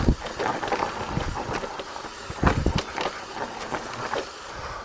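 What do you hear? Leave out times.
Santa Cruz Bullit electric mountain bike rolling downhill over a dirt trail covered in dry leaves: tyre noise and rattling over the rough ground, with wind on the microphone.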